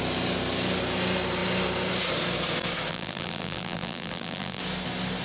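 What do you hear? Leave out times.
A 7.5 hp single-cylinder petrol engine drives a belt-driven chopper/hammer mill. It idles with even, rapid firing.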